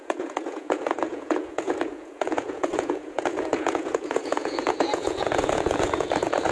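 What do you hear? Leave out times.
Aerial fireworks going off in quick, irregular succession.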